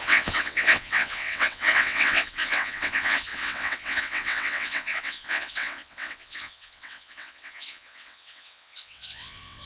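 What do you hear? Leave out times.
A flock of waterfowl calling, many overlapping honks and quacks.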